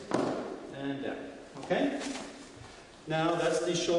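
A thud about a third of a second in as a person lands on the mat in a breakfall, followed by short stretches of a man's voice.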